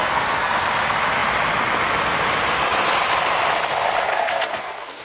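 A vehicle driving past, a steady rush of tyre and engine noise that swells and then dies away quickly near the end.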